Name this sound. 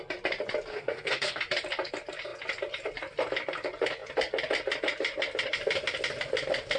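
whisk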